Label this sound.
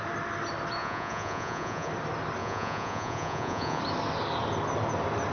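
birds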